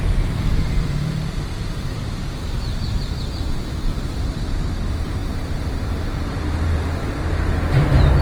Birdsong sound, Cicadas sound, Traffic Sound, Trains traveling through